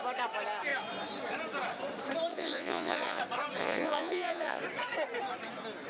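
Speech only: a man talking without pause, with the chatter of other voices around him.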